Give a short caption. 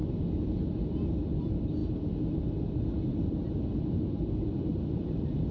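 Cabin noise of a Boeing 737-500 in flight, heard from inside at a window seat: the steady, deep rumble of its CFM56 engines and the airflow, with faint steady tones above it.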